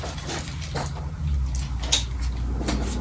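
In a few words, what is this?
handling noise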